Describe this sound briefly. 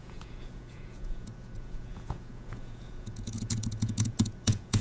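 Computer keyboard keys being pressed.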